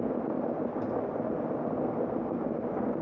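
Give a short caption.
Heavy rain falling, heard from inside a room: a steady, dense hiss of drops.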